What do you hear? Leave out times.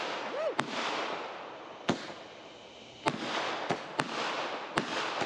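Consumer aerial fireworks going off.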